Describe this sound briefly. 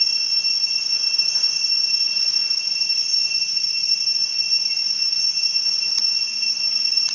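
Steady, high-pitched drone of an insect chorus, holding one unbroken pitch with an overtone above it.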